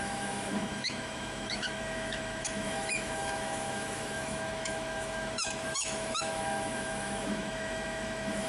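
Short squeaks from a 3D-printed plastic nut being turned by hand along a 3D-printed plastic screw, its threads made to fit within a few microns. There are about ten squeaks, the loudest in a quick run of three about five and a half seconds in, over a steady background hum.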